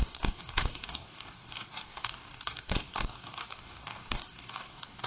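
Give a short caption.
Rubik's Cube layers being turned by hand: irregular runs of plastic clicks and clacks, with a handful of sharper, louder clacks, during the last moves of a solve.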